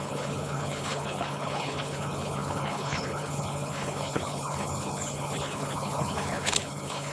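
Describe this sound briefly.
A steady low hum under faint outdoor noise.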